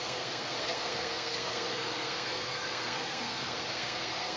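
Steady mechanical hiss and hum of flat knitting machines running on a knitting floor, with a few faint steady tones under it.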